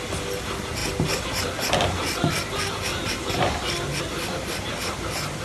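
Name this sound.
clay tool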